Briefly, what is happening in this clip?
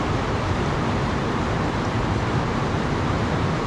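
Heavy rain falling in a steady downpour, with runoff pouring off a roof edge in a thick stream. The sound stays even throughout, with no thunder claps.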